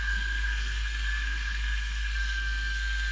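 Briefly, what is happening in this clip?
YoLink valve operator's electric gear motor running with a steady high whine as it slowly turns the water main's ball valve closed.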